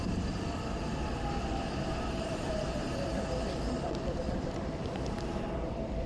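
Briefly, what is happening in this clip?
Subway train noise at an underground platform: a steady low rumble and hum.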